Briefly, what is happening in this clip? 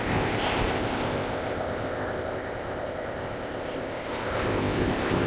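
Ocean waves.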